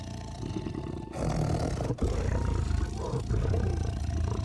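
Lion roaring, deep and pulsing, growing louder about one and a half seconds in, with a brief break just after two seconds.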